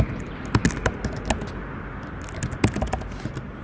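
Typing on a computer keyboard: irregular keystroke clicks, several in quick runs, as a word is keyed into a search box.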